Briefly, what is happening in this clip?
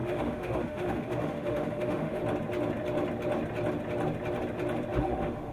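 Sewing machine running steadily at regular stitch length, sewing a line of stay stitching along a bodice neckline.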